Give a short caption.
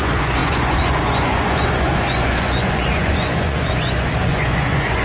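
Boeing 787 taxiing at idle: a steady low rumble.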